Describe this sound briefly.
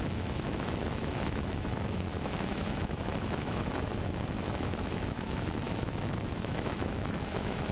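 Small drone's electric motors and propellers buzzing steadily in flight, heard close up from the camera it carries.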